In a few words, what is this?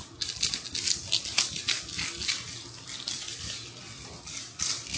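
handling noise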